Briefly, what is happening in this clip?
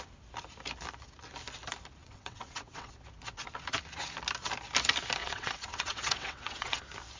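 Paper and card pages of a handmade journal being turned and handled by hand.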